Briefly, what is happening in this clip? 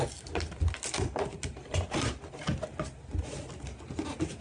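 Hands handling and opening a cardboard camcorder box: irregular taps, knocks and scrapes of cardboard, with paper rustling as the flaps and inner box are worked open.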